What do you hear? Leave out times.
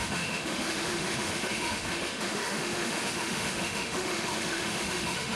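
GE ES44AC diesel locomotives passing under power with a deep engine drone.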